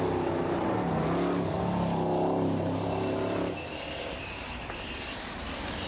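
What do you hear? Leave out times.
Rear-wheel-drive race cars' engines revving hard on an ice track, their pitch rising and falling over and over as the drivers accelerate and lift off through the turns.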